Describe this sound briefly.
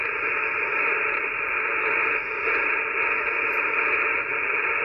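Hiss and static of the 40-metre band from a Yaesu FT-One shortwave transceiver's speaker, heard through the receiver's narrow voice passband while the dial is tuned down the band.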